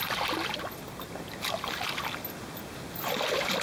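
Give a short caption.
Brown trout thrashing at the water's surface while held by a fish lip grip.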